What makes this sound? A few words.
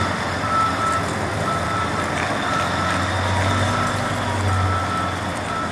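wheel loader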